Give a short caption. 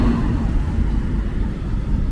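City road traffic running steadily alongside: a low rumble of passing cars and buses.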